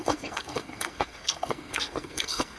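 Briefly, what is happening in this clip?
Close-up eating sounds.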